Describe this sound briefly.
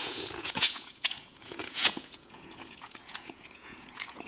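Biting and chewing corn on the cob coated in seafood boil sauce.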